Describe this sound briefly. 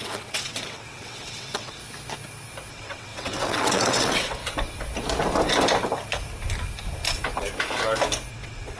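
Steel chains and rigging being handled on a trailer: irregular clusters of metallic clinks and clanks over a low steady hum.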